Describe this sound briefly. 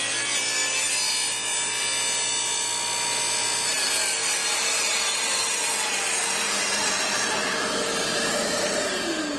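Table saw ripping lengthwise through a thick glued-up cutting board blank.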